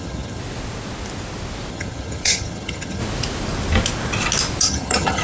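Plastic LEGO pieces being handled: one sharp click about two seconds in, then a quick run of small clicks and light rustling over the last two seconds.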